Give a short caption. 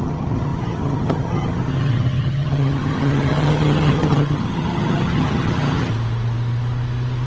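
Diesel car engine and road noise heard from inside the cabin while driving at speed.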